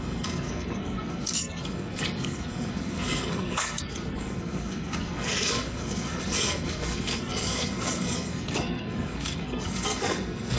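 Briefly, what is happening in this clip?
Close-miked eating: chewing and gnawing braised pork off a bone.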